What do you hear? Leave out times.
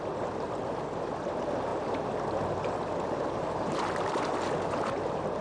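River water running steadily.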